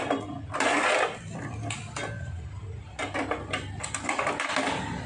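Pliers biting into and tearing rusted steel sheet from a 1977 Vespa scooter's floor frame: a run of sharp metallic clicks and clinks, with a rough scraping tear about a second in and a quick cluster of clicks near the end.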